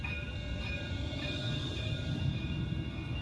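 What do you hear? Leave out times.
A VLT light-rail tram passing close by, its electric drive whine slowly rising in pitch as it moves.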